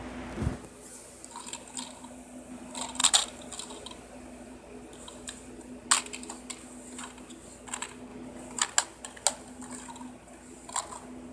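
Plastic DVD cases being handled: several sharp clicks and knocks at irregular moments over a steady low hum.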